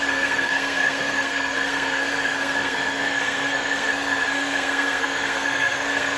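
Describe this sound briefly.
NutriBullet blender running steadily, puréeing a tomato, chile and cream-cheese sauce: a steady motor hum with a high whine over it.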